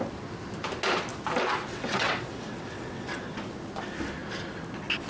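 A folded paper helicopter handled and dropped onto a tabletop: a few short crinkling rustles and light taps about one to two seconds in, then only faint ticks.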